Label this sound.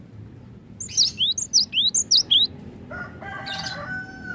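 tit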